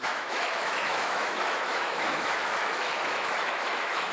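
Audience applauding, a dense steady clapping that swells in just after the start and keeps going.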